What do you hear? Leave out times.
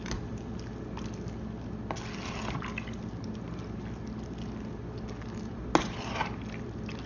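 Spoon stirring a thick, wet batter in a stainless steel bowl: faint, soft wet stirring and scraping in short spells, with a few light clicks of the spoon against the bowl.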